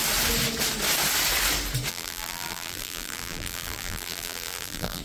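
Clear plastic bag around a nursery pear tree's roots crinkling and rustling as it is handled, coming and going unevenly, with a few sharp crackles.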